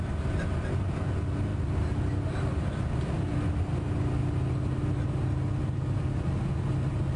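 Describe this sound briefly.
Cummins ISM inline-six diesel of an MCI D4500CT coach running at highway speed, heard from inside the passenger cabin over steady tyre and road noise.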